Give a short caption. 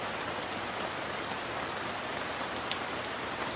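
Steady rain falling in an even, unbroken wash, with scattered single drops ticking sharply above it.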